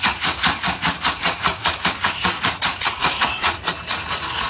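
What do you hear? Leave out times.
Small wire whisk beating eggs in a mug.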